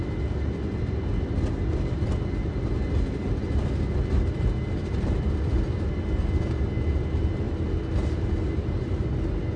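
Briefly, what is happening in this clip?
Steady low rumble of engine and airflow noise inside a Boeing 747-400 freighter's cockpit as the jet rolls down the runway for takeoff, with a faint steady whine over it.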